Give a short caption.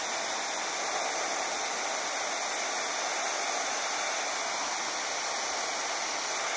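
Compressed-air spray gun hissing steadily as it sprays a phosphate coating solution onto sandblasted metal, swelling a little louder a few times.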